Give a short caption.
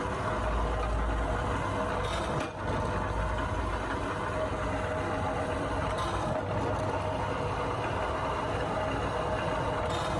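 SEOUL SUC25W electric rebar cutter running, its motor and gear train humming steadily.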